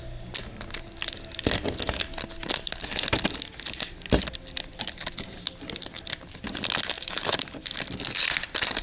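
A foil trading-card pack crinkling and tearing open, and the cards being handled, as a scatter of sharp crackles and clicks.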